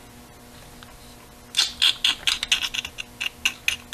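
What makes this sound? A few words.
plastic parts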